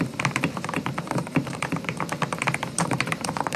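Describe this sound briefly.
Continuous fast typing on an RK71 mechanical keyboard fitted with overlubed JWICK black linear switches with O-rings on a POM plate.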